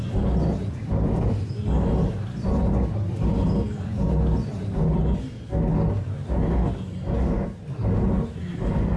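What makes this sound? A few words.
soundtrack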